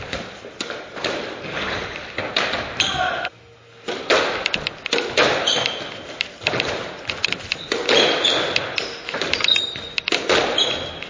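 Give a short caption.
Squash rally.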